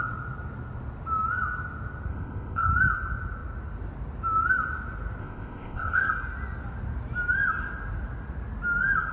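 A hidden bird calling a loud whistled note over and over, seven times, about every one and a half seconds: each call steps up briefly and then holds a long, level 'howl'. The bird is one the uploader is unsure of and that a colleague calls a black oriole.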